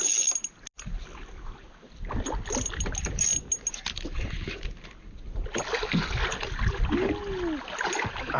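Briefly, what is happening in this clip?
Knocks, clicks and water splashing in a small open boat as a peacock bass is netted at the surface and lifted aboard in a landing net.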